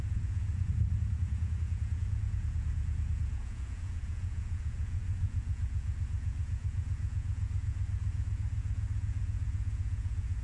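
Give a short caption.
A narrowboat's diesel engine running steadily under way, a low rumble with a fast, even beat, driving the boat slowly forward.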